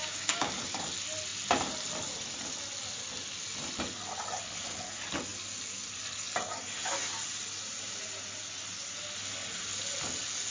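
Sliced tomatoes sizzling in hot oil and fried spice paste in a karahi, stirred with a slotted metal spatula that clicks and scrapes against the pan now and then.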